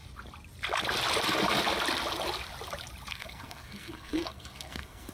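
Pool water splashing and sloshing as an otter swims, rising suddenly about half a second in and then fading into gentle trickling and lapping.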